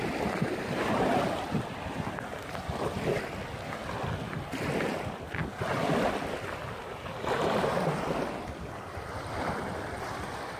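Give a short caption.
Small waves washing up onto a pebble beach and drawing back.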